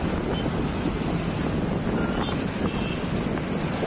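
Wind buffeting the microphone while travelling in a moving vehicle, a steady low rumble with road and engine noise underneath.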